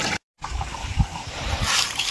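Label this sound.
engine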